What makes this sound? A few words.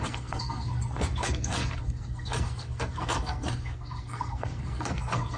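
kitten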